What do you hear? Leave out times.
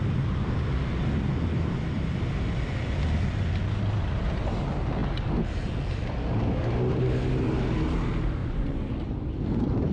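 Street traffic: engines of cars and trucks passing at varying pitch, over steady wind noise on the microphone.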